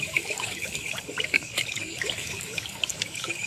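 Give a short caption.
Shallow water splashing and trickling in many small, irregular splashes, as of someone wading or working in it.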